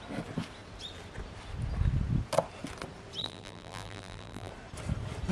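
Fresh sorrel leaves being handled on a wooden table: rustling, a few sharp clicks and dull low thumps. A bird chirps briefly twice.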